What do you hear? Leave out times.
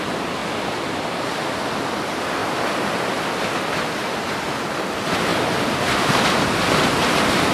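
Sea surf washing onto a sandy shore, with wind on the microphone.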